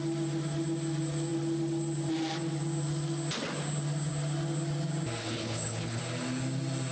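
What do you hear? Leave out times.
Heavy show machinery running: a loud, steady droning engine note with several steady pitches stacked together.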